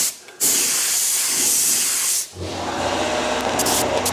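Gravity-feed spray gun hissing as compressed air atomises automotive base coat onto a panel. A short burst comes first, then a steady spray that stops briefly about two and a half seconds in and starts again, with a low hum running under it after the restart.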